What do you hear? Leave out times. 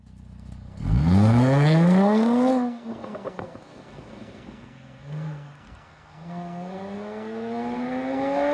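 Jaguar F-Type's supercharged 3.0-litre V6 accelerating hard away.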